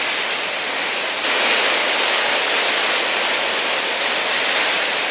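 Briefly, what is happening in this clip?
Heavy typhoon-driven surf breaking and washing ashore: a steady rush of whitewater that swells louder a few times, as sets of waves break.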